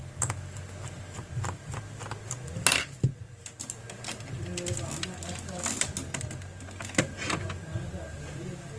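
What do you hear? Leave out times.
Light, irregular clicks and ticks of a small precision screwdriver unscrewing tiny screws from a smartphone's plastic back frame, with screws and plastic handled in between.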